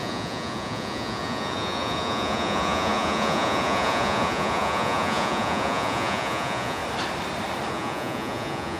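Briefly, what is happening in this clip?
A Glasgow Subway train rumbling and clattering heard from inside the car as it runs through the tunnel.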